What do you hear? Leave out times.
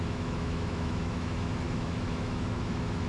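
Steady drone of a single-engine light aircraft's piston engine and propeller in cruise flight, heard inside the cockpit: an even, unchanging hum with several constant tones.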